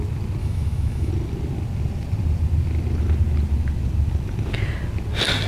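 A domestic cat purring close to the microphone, a steady low rumble. Near the end come two short, sharp noises about half a second apart, louder than the purr.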